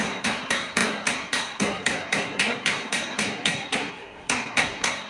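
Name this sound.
hammer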